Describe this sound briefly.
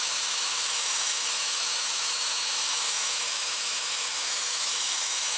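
Handheld power tool spinning a small sanding disc against the steel of a double-bit axe head, sanding off rust and the top layer of metal.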